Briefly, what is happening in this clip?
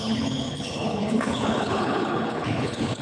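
Badminton doubles rally: rackets striking the shuttlecock with sharp clicks, and players' shoes moving on the court, with voices in the background.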